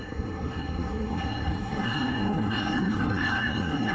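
An NJ Transit train pulling into the station platform, a rumbling rush that grows louder as it comes in. High metallic squealing tones from its wheels and brakes come and go over the rumble and grow stronger about halfway through.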